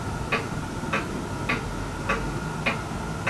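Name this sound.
clock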